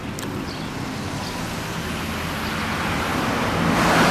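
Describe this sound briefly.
Street traffic: engines idling and running at low speed, with vehicles passing by in several swells.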